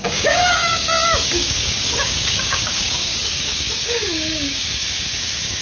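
Pressure cooker's whistle weight lifted with a spoon, letting the steam out in a loud, steady hiss that starts abruptly: a forced final whistle to release the pressure from the cooked dal.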